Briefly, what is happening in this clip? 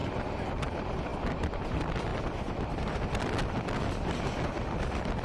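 Wind buffeting the phone's microphone at the open door of a moving passenger train, over the steady running rumble of the train on the track.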